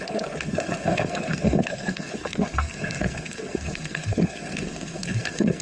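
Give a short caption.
Underwater reef sound picked up through a camera housing: a steady crackle of many small sharp clicks over a watery hiss, with muffled gurgling swells now and then.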